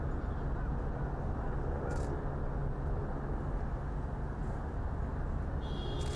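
Steady low hum of idling bus engines, with a few sharp clicks and, near the end, a brief high beep among a quick run of clicks.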